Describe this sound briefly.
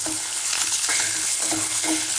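Chopped onions and green capsicum sizzling in hot oil in a stainless steel kadai as they are sautéed, stirred with a metal slotted spoon that scrapes and knocks against the pan now and then over a steady hiss.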